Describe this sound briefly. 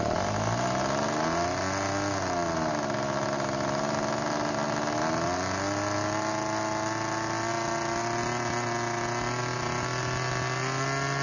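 Two-cylinder two-stroke model aircraft engine, fitted with its original Fox-made cylinder liners, running on a test stand and turning a three-blade propeller.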